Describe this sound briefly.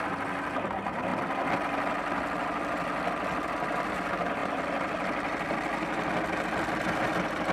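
Motor-driven cast-iron meat grinder running steadily, its auger grinding bread into crumbs that fall through the cutting plate.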